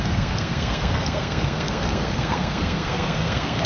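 Riverbank ambience: a steady rushing hiss over a low rumble, with a few faint ticks scattered through it.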